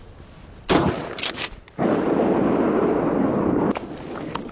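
A 12-gauge shotgun fires one loud shot about a second in, followed by two quicker, fainter sharp clicks, then a steady rushing noise for about two seconds.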